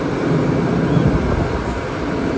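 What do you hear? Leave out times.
Steady drone of a stationary LIRR M7 electric commuter train's on-board equipment, with a few faint steady whines, under gusts of wind on the microphone.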